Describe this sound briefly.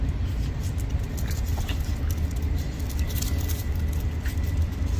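Patterdale Terriers scuffling as they wrestle on concrete: their claws scratch and tap on the pavement in scattered clicks, over a steady low rumble.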